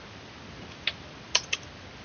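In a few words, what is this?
computer keyboard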